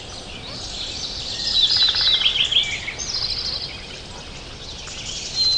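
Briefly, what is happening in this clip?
Several songbirds singing and calling.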